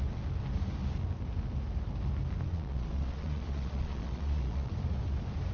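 A deep, steady rumble with no clear pitch, easing a little through the middle and swelling again near the end.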